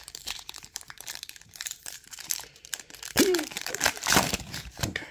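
Foil wrapper of a Disney Lorcana trading-card booster pack crinkling and tearing as it is ripped open and pulled apart by hand, with dense crackling that grows louder in the second half.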